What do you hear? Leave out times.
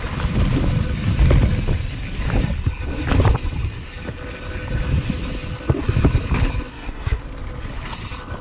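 Santa Cruz Hightower full-suspension mountain bike rolling fast down dirt singletrack: tyres rumbling over the ground with frequent knocks and rattles from the bike over bumps, and wind buffeting the helmet camera's microphone.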